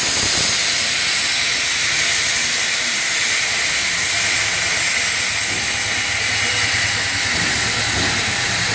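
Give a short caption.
Steam locomotive hissing steadily as steam vents low near its front.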